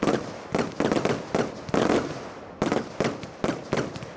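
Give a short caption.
Zeus Fireworks 'Legend', a 135-shot Category 2 firework cake, firing.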